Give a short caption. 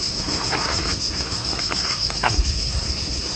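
A steady, high-pitched chorus of insects, a fast, even chirring that does not let up. A few brief soft clicks and knocks sound over it.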